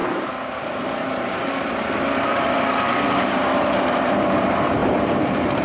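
Engines of two drag-racing cars at full throttle, running down the strip side by side, a steady engine drone with a hiss over it.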